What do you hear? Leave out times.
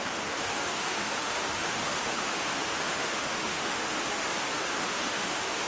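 Whitewater river rapids rushing: a loud, steady wash of churning water with no breaks.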